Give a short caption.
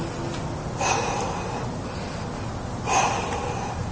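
A man breathing hard while he recovers between sets of push-ups and squats.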